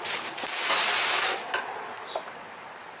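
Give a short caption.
A screwdriver prying between the two halves of a Volkswagen bus safari window frame.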